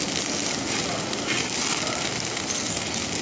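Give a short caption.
Wood campfire crackling, with many small sharp pops over a steady hiss, as turkey meat grills over it.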